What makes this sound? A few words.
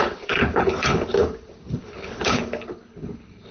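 engine valve gear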